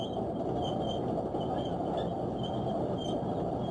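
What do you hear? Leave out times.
Fishing boat's engine and deck machinery running steadily and loudly while the net is hauled aboard, with frequent short, high-pitched squeaks over the steady noise.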